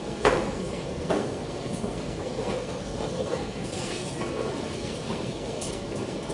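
Two sharp clacks of a chess move being played on the board, about a second apart near the start, over a steady background room noise of the playing hall.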